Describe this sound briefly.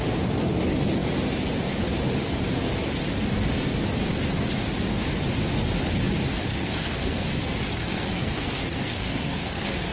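Steady rain falling on a flat roof.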